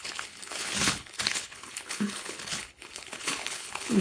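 Small plastic bags of diamond-painting drills crinkling and rustling as they are handled and spread out, an irregular run of sharp crackles.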